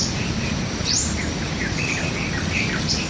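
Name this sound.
bird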